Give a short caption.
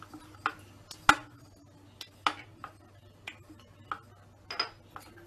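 Scattered light clicks and knocks at irregular intervals.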